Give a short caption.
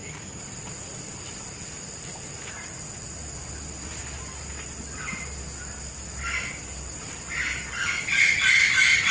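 Countryside wildlife.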